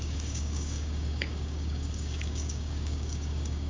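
Soft rustling with scattered light clicks as long box braids are handled and twisted up into a bun, over a steady low hum.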